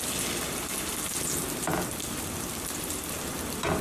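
Panko-breaded chicken cutlet sizzling in hot oil in a frying pan, a steady hissing fry. Two sharp knocks come about two seconds apart.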